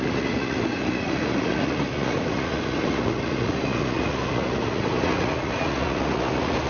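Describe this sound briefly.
Double-stack container and trailer cars of an intermodal freight train rolling past: a steady rumble of steel wheels on rail, with a faint high ringing above it.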